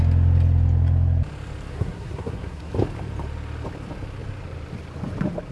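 2024 Toyota Land Cruiser off-roading over rocks: a steady low engine drone, loud and close, drops away abruptly a little under one and a half seconds in. After that comes a quieter low rumble with scattered crunches and knocks of tyres on rock, the sharpest about two and a half seconds in.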